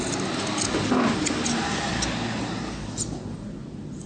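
Scissors snipping lace fabric, trimming excess seam allowance from a sewn seam: a few short, soft metallic clicks with a low rustle of fabric being handled, one slightly louder cut about a second in.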